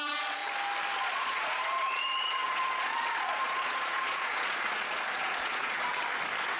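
Live audience applauding and cheering, with loud whoops at the start and a long held whistle or cry over the clapping.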